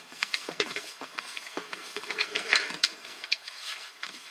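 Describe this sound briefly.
Hands rounding balls of bread dough on a large floured metal tray: irregular pats, slaps and scuffs of dough and fingers against the metal, louder in a few clusters.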